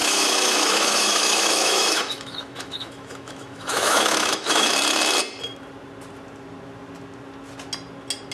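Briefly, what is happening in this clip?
Electric drill with a Greenlee step drill bit boring a hole through the metal of a Briggs & Stratton engine block. It gives two short bursts.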